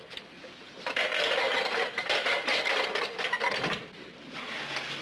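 Clattering and rattling of a front door's latch and lock being worked, starting about half a second in and lasting some three seconds.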